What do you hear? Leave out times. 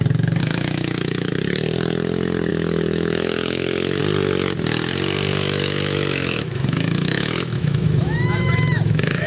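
Engine of a side-by-side UTV heard from on board, running continuously and revving up and down as it drives along a rough dirt trail.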